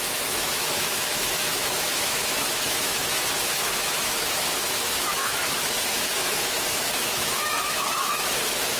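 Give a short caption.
Water from a small artificial waterfall falling in a narrow column and splashing into its pool, a steady, even rush.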